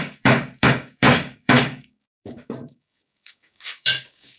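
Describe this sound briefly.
A meat tenderizer mallet pounding a hard, gum-filled lollipop candy on a wooden cutting board.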